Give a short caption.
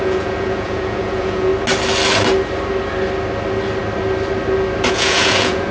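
Stick (arc) welding: the electrode's arc buzzing steadily.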